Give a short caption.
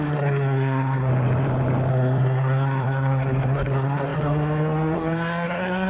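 Yamaha YZF-R1's inline-four engine heard onboard at track speed over wind rush. The engine note sinks low.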